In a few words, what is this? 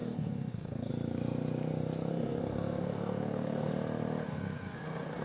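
vehicle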